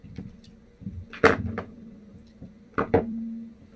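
Hand tools and small parts being picked up and set down on a work mat: a few sharp knocks and clinks, the loudest about one and a half seconds in and two more around three seconds in.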